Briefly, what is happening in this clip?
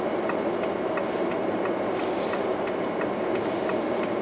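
Steady road and tyre noise of a car driving along a city street, heard from inside the cabin.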